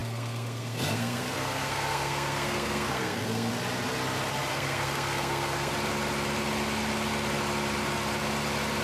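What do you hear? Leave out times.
Volvo 240's B230F four-cylinder engine running at a steady high idle.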